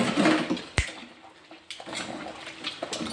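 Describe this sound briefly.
Dishes being hand-washed in a stainless steel kitchen sink: scattered clatter of dishes and utensils in the dishwater.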